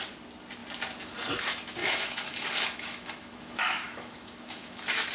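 A utensil scraping and tapping in a metal mixing bowl as softened cream cheese is put in with the shredded cheese, in a series of short scrapes with one sharp clink about three and a half seconds in.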